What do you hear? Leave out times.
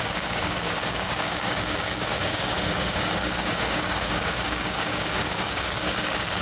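Dough pieces for mobile misti deep-frying in hot oil, a steady sizzle and bubbling that grows slightly louder.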